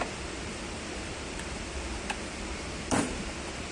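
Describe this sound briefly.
Hard plastic clicks and knocks as the steering wheel of a children's battery ride-on car is handled and fitted onto its column.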